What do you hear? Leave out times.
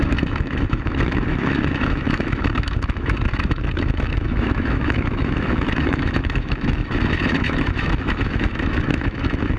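ATV (quad bike) engine running steadily as it rides along a gravel dirt track, with constant road noise and small rattles from the rough surface.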